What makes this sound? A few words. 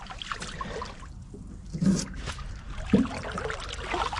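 outboard motor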